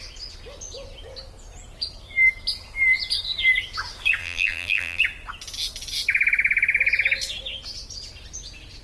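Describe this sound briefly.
Dawn chorus of many songbirds singing and chirping over one another.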